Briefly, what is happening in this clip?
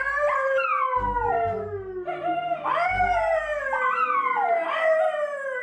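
Two dogs, a yellow Labrador and a curly-coated brown dog, howling together with a man howling along.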